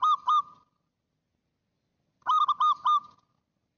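Zebra dove (perkutut) cooing: two short phrases of about four quick notes each, the second coming about two and a half seconds after the first.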